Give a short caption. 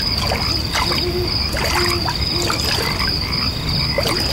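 Frogs croaking in short repeated series, over a steady high-pitched pulsing trill and scattered light clicks.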